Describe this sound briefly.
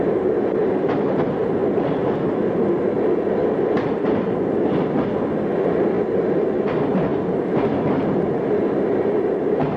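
Steady rumble of a passenger train running through a tunnel, with now and then a faint click or knock from the wheels and carriages.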